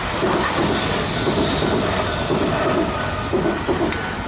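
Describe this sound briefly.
A train passes close by.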